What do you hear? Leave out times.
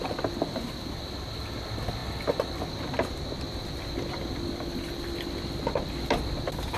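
Insects trilling steadily on one high note.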